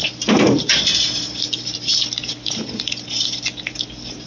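A cat chewing pieces of raw chicken tenderloin (sasami), with many small clicking chews and bites. There is a single louder thump about half a second in.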